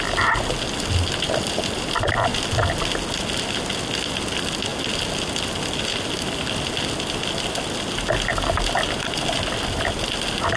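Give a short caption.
Underwater sound of pebbles clacking and knocking against each other and the rock as a diver pulls stones away from an octopus den: a few sharp clicks early on.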